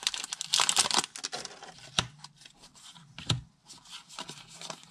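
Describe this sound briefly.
Foil wrapper of a Pokémon TCG booster pack crinkling as it is opened and the cards pulled out.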